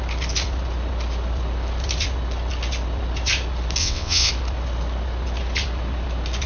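Small kitchen knife peeling the papery skin off an onion: short scraping ticks at irregular intervals, over a steady low hum.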